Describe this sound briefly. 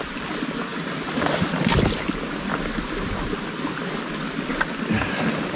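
Digging in thick wet mud around a bogged motorcycle's wheels.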